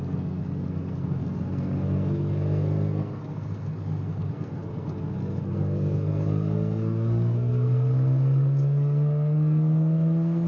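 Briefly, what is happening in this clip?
Car engine heard from inside the cabin while lapping a circuit. The revs climb under acceleration several times and drop back at each lift or gear change.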